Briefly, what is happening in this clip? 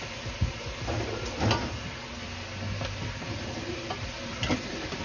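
Cubed squash sizzling in a stainless steel stockpot over sautéed garlic, onion and ginger, stirred with a wooden spatula. The steady sizzle is broken by a handful of sharp clicks as the spatula knocks and scrapes against the pot.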